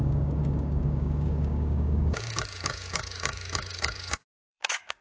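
Steady engine and road noise of a convertible driving with the top down. About two and a half seconds in it cuts to a rapid run of camera shutter clicks, about three a second, then after a short silence two more clicks and a brief noisy burst.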